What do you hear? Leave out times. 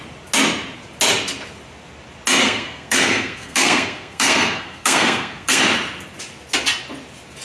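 Hand hammer striking the steel ash pan hardware of a steam locomotive, metal on metal, knocking the fittings loose so the ash pan can be dropped.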